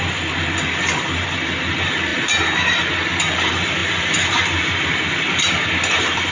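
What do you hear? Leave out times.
Metal spoon stirring chicken and vegetables in a metal pan, with a few sharp clinks of the spoon against the pan over a steady frying sizzle.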